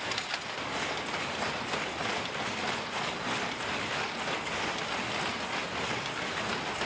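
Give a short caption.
Power looms running in a weaving shed, several machines together making a steady, dense mechanical clatter of rapid knocks.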